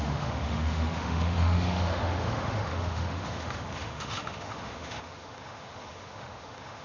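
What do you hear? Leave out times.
City road traffic heard from a moving bicycle: car engines and tyre noise passing close by.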